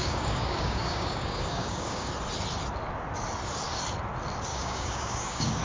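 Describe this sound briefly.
Aerosol spray-paint can hissing in long bursts, with a few short pauses between strokes, over a steady low rumble.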